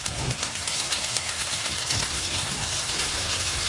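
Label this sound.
frying pan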